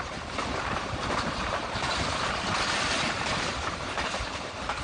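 Passenger train running along the line, heard from an open coach window: a steady rolling rumble of wheels on rail, with irregular sharp clicks as the wheels pass over rail joints.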